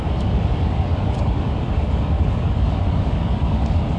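Car driving along a highway, heard from inside the cabin: a steady low road rumble.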